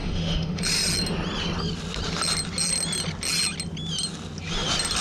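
Spinning reel being cranked, its gears whirring steadily as line is wound back in on a metal jig retrieve.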